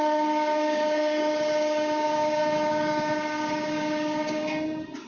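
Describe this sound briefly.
Locomotive air horn sounding two long multi-note blasts.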